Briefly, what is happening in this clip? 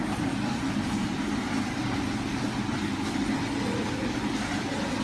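Steady low mechanical hum with a faint hiss over it, unchanging throughout.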